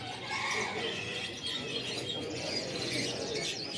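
Many caged canaries chirping and twittering at once, a dense tangle of overlapping high calls.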